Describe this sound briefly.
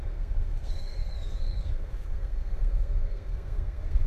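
A songbird calling in four short bursts of high, arched chirps.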